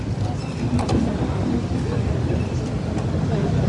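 Steady low rumble of city road traffic, with faint distant voices.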